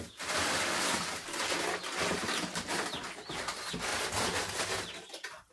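Dry compound grower feed poured from a sack into a plastic barrel: a steady rushing hiss of grains with a crackly patter, starting about half a second in and dying away near the end.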